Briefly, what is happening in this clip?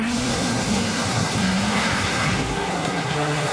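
Ford Fiesta rally car with a turbocharged four-cylinder engine, drifting hard: the revs climb and fall again and again as the throttle is worked, with tyres squealing and skidding on concrete. The sound drops out abruptly a few times.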